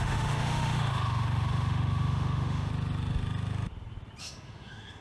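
Yamaha XT250's single-cylinder four-stroke engine running at low revs as the bike is ridden slowly through a cone slalom, its note rising slightly about a second in. The engine sound cuts off suddenly about three and a half seconds in, leaving a much quieter background.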